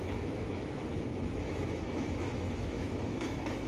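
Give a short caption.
Broad-gauge passenger train running through a rail tunnel, heard from an open coach doorway: a loud, steady rumble of wheels on rails with scattered sharp clicks.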